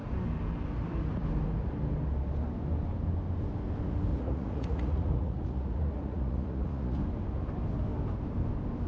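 Steady road traffic rumble with a low engine hum running under it, and a single sharp tick about halfway through.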